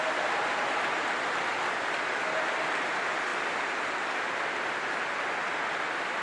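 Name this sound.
applause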